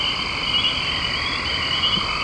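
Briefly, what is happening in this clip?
A night chorus of several kinds of frogs calling at once.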